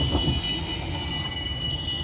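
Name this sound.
crossing bell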